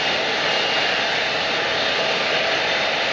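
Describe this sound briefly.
Airliner engines running: a steady, loud rushing noise with a thin steady whine over it.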